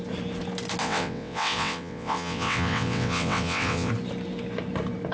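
Irregular clicks and crackles of a raw lobster's shell being pried apart by hand as the carapace is pulled off the body, with a few sharper snaps.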